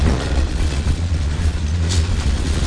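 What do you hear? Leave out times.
Freight train cars rolling past close by: a steady low rumble with wheels clacking over the rail joints.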